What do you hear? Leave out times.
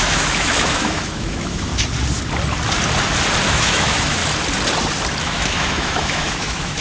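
Steady wind rushing and buffeting the microphone, with a few sharp clicks.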